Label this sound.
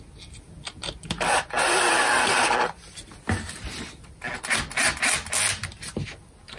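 cordless drill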